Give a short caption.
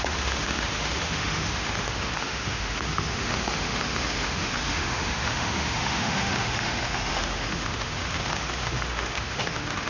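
Steady rain falling, with scattered drops ticking.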